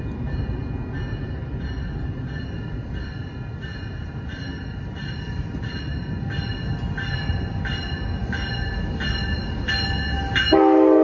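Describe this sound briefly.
Amtrak California passenger train with bilevel cars pulling into the station.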